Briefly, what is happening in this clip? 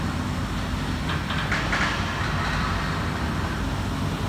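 Heavy demolition excavators running with a steady low rumble as a steel-framed factory is pulled down.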